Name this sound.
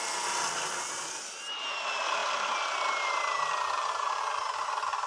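chop saw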